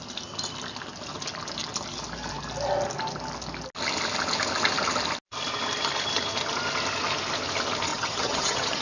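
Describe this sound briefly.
Chicken pulusu (curry) simmering in a pot on the stove, a steady bubbling hiss.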